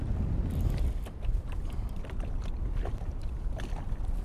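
Steady wind buffeting the microphone on an open boat deck, a loud low rumble, with faint water slapping against the hull.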